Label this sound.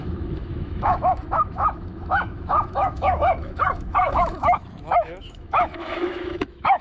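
dog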